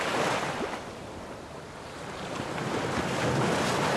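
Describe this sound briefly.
Sea surf breaking on a sandy beach.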